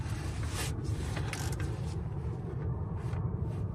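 A hand wrench tightening an engine mount bolt, with a couple of short metallic clicking strokes in the first two seconds, over a steady low rumble.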